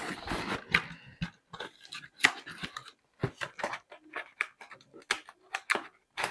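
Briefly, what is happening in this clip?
Cardboard box being closed by hand: the lid flaps scraping and tucking in, with scattered taps, scratches and rustles of handling.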